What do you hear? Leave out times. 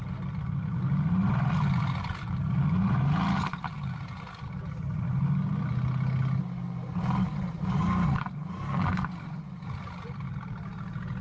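Mercedes-AMG GT's twin-turbo V8 idling and being revved through its exhaust, about six blips that rise and fall.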